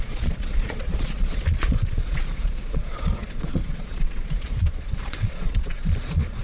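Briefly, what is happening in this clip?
Irregular low thumps and knocks from a mountain bike rolling over a rocky dirt climb, the jolts carried through the bike to the GoPro, with a few light clicks from the bike and stones.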